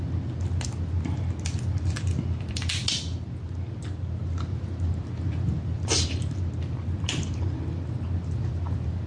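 Close-miked eating sounds from eating crab: wet mouth smacking and sucking with small clicks, and short loud noisy bursts about three seconds in and about six seconds in, over a low steady hum.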